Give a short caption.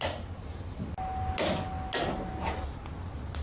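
Click-type torque wrench on the 4 mm crankcase screws of a 1/5-scale two-stroke engine, clicking as each screw reaches the set torque on the first 45 kg·cm pass.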